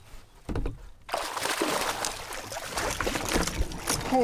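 Water splashing and sloshing beside a canoe as a big hooked fish is fought, after a low knock on the hull about half a second in. A man's voice exclaims near the end.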